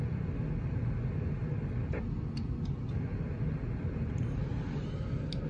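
Steady low rumble of room background noise, with a few faint clicks.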